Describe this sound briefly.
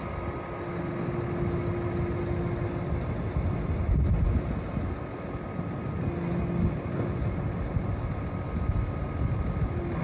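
Diesel engine of a Scania R410 crane truck running while its loader crane's hydraulics work the boom, with a whine that comes and goes as each crane function is operated.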